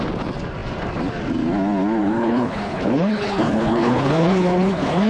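Yamaha YZ125 two-stroke motocross engine revving hard under load, its pitch climbing and dropping repeatedly as the throttle is worked, with a quick wavering about two seconds in. Wind rushes over the helmet-mounted microphone.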